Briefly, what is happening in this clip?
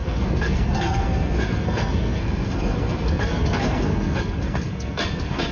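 Empty covered hopper cars of a freight train rolling past.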